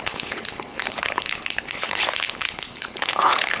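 Metallized anti-static bag crinkling in the hands as its sealing sticker is pulled open. It makes a continuous run of sharp crackles.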